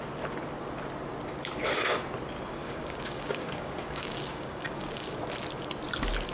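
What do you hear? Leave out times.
Close-miked eating sounds: chewing kimchi bacon angel-hair pasta, with small wet mouth clicks and four short, louder slurps of noodles.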